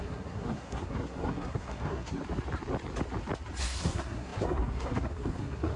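Open-sided tour bus driving uphill: a steady rumble of engine and road noise with wind on the microphone, and a brief hiss about three seconds in.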